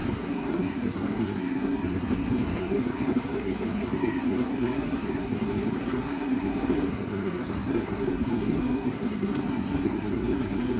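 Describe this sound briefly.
A steady low workshop roar with no change.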